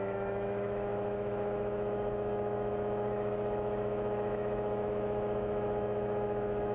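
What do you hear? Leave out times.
65 hp Rotax 582 two-stroke twin of a FoxTug microlight trike, driving its pusher propeller at climb power. It runs loud and steady.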